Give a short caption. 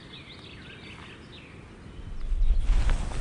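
Small birds chirping and singing.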